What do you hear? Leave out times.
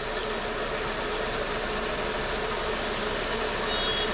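Air conditioning of a 2003 Suzuki Alto running with the engine on: a steady rush of air from the dashboard vents with a faint hum under it, growing slightly louder. The AC is working and starting to cool.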